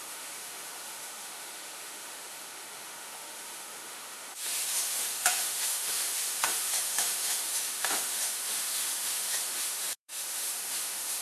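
Grated cauliflower sizzling in a steel kadai with a steady hiss. About four and a half seconds in it gets louder as a steel spoon stirs it, scraping and clicking against the pan, with a brief cut-out near the end.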